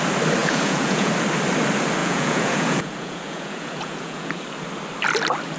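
Steady rush of flowing creek water, which drops suddenly to a quieter wash about three seconds in, with a brief faint sound near the end.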